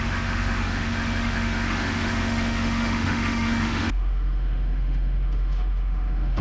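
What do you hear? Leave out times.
The M1008 CUCV's 6.2-litre V8 diesel idling steadily, heard from beside the open hood.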